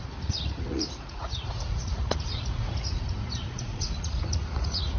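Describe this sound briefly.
Small birds chirping over and over in short, quick falling notes, over a low steady rumble of outdoor noise.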